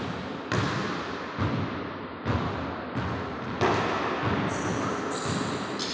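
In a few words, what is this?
basketball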